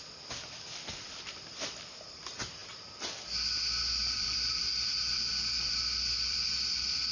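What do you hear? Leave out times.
Footsteps crunching on dry leaf litter, scattered crackles over a steady high insect drone of the tropical forest.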